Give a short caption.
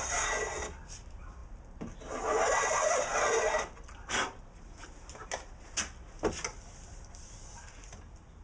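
Stanley hand planes taking light, wispy shavings off the edge of a wooden board.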